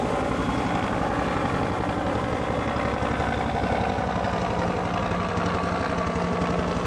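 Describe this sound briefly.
Helicopter flying low overhead, its rotor beating rapidly.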